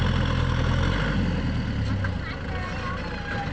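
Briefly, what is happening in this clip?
Kubota M6040SU tractor's diesel engine running under load as it pulls a disc plough through dry soil.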